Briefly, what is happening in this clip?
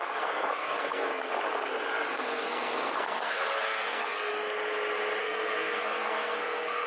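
Snowmobile engine running at speed, heard from the rider's seat with heavy wind rush over the microphone.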